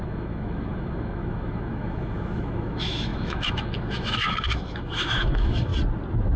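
Steady low road noise of a car driving on the highway. From about three to six seconds in, a run of scratching and rubbing noises and a few low thumps cut in over it.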